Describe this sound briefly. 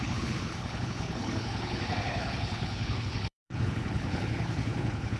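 Royal Enfield Himalayan 450's single-cylinder engine running, a steady rapid pulse of exhaust beats.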